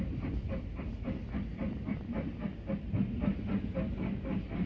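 Stroudley Terrier 0-6-0 tank engine working steam, its exhaust chuffing in a quick, even rhythm of about five beats a second over a steady running rumble.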